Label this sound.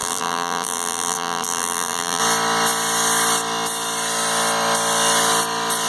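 paint spray gun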